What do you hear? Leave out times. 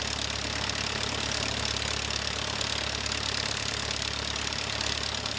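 Van's RV-7 light aircraft's piston engine running steadily at low power on the ground, propeller turning, heard close up.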